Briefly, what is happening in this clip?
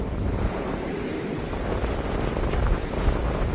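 Wind buffeting the microphone over the rush of the sea below a moving ship.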